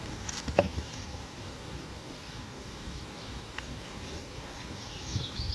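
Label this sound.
ambience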